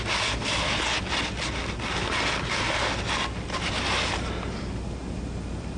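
A crumpled shop towel rubbing and rustling against a small metal part as it is wiped by hand, in a run of quick strokes that stops about four seconds in.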